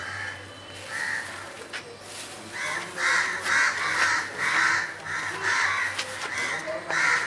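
Crows cawing: a couple of single caws at first, then a quick run of about ten caws, roughly two a second, through the middle.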